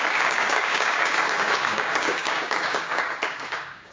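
Audience applauding, many hands clapping at once, dying away in the last second.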